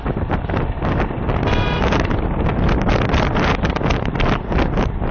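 Heavy wind buffeting the microphone of a moving car, with road noise from the car underneath. A brief high-pitched tone sounds about two seconds in.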